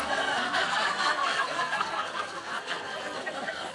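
A group of people laughing, many voices overlapping, slowly fading away.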